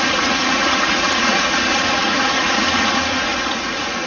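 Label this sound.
spring water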